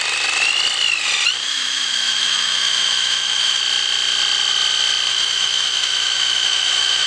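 Impact driver spinning a Lucas 15AC alternator on a bench test. Its high motor whine rises as it spins up, dips briefly about a second in, then holds steady before falling away near the end. The alternator is turning fast enough to charge: the warning lamp is out and the voltage is up to about 13.5 V.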